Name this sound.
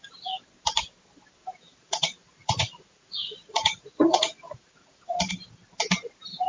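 clicking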